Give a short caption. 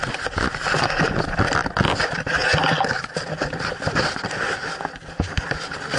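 Handling noise from fingers rubbing and scraping on a small wide-angle camera's body and microphone.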